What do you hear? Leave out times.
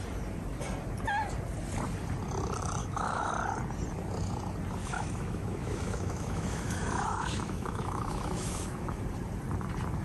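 Sphynx cat purring faintly and steadily as it is stroked, a contented low rumble.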